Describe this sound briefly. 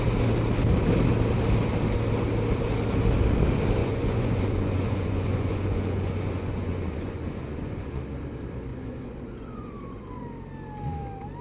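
Suzuki GSX-S1000GT's inline-four engine running as the bike rides along, with wind and road noise.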